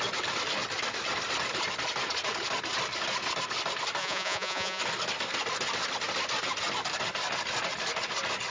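Several handsaws cutting through 4x4 wooden posts at racing speed: a continuous fast rasp of saw teeth on wood.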